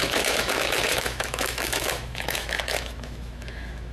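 Small clear plastic bag crinkling as it is pulled open by hand: dense crackling for about two seconds, a few softer crinkles after, then it dies away.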